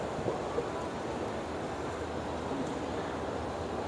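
Steady rushing background noise of a busy shopping mall, heard while riding an escalator, with a few faint clicks.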